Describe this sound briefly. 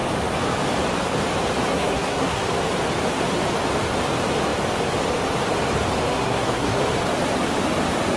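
Rushing water of a rocky mountain river tumbling over rapids, a steady rush.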